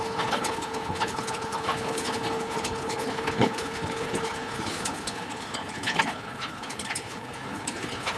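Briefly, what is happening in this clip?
Terra turbo pan-type concrete mixer and its belt conveyor running.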